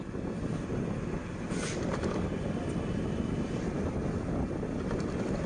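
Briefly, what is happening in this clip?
Steady low rumble of wind on the microphone and road noise from a moving motorcycle.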